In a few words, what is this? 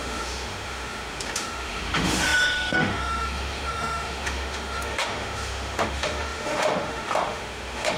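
impact wrench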